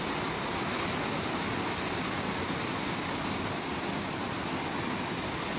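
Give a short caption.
Fast-flowing muddy floodwater rushing through a village street, a steady unbroken rush of water.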